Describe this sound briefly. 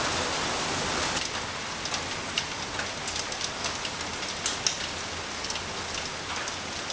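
Rain falling.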